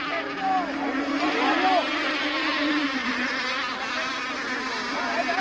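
Several radio-controlled model racing boats with small two-stroke engines buzzing at high revs, their pitches rising and falling in overlapping sweeps as they pass and turn.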